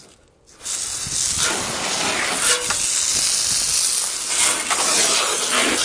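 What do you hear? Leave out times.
Garden hose spraying water onto a van's roof.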